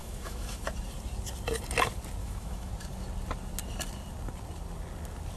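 Small campfire of dry sticks crackling with scattered sharp pops and twig snaps as sticks are laid on it; the loudest is a short cluster of snaps and knocks about one and a half seconds in. A steady low rumble lies underneath.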